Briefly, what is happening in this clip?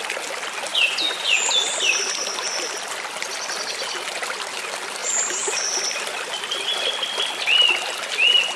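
A stream running with a steady trickle, and birds chirping over it in repeated short runs of quick high notes.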